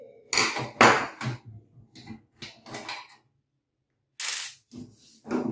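Metal clinks and knocks from hands and tools working on a microwave oven's sheet-metal casing, a string of short sharp sounds, loudest about a second in, then a brief scraping burst about four and a half seconds in.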